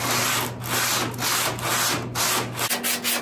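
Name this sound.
sandpaper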